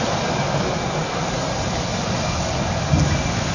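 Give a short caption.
City buses passing on wet roads, their tyres hissing.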